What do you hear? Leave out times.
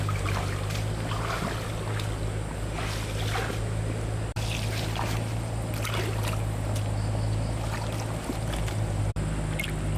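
Water splashing and trickling in irregular bursts over the steady low hum of a motor-driven water pump.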